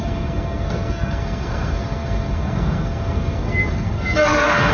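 A steady low outdoor rumble with a faint steady tone, then, a little over four seconds in, a loud pitched horn blast that runs on to the end.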